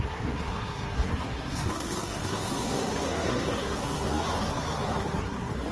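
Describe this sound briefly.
Road traffic passing close by: a steady rumble of vehicle engines and tyres.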